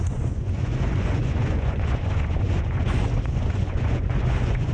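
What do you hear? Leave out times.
Strong wind buffeting the microphone: a loud, steady low rumble with a rushing hiss over it, and skis scraping over wind-packed snow.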